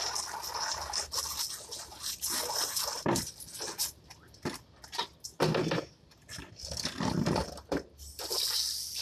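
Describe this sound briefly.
Garden hose spray nozzle hissing as the water jet plays over plastic chairs and wet pavement, coming and going as the spray is moved.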